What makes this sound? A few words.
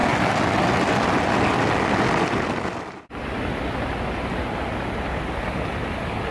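rain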